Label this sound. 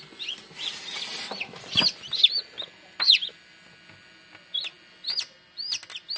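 chick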